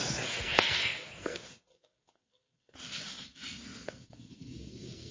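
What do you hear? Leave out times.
Thyssenkrupp TK-50L high-speed traction elevator car descending, heard from inside the car.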